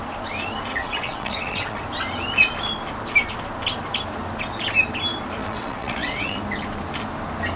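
Young barn swallow twittering: a string of short chirps and quick sliding notes, over a steady low hum.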